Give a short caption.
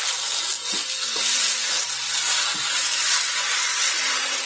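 Rice, cheese sauce and diced tomatoes sizzling in an electric skillet as a wooden spatula stirs through them, with irregular scrapes and light knocks of the spatula against the pan.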